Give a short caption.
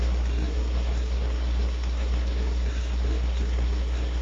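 Steady electrical mains hum with a constant hiss, picked up by the nest-box camera's microphone; no other sound stands out.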